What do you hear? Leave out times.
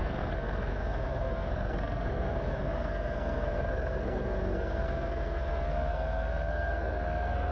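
Paramotor engine running steadily.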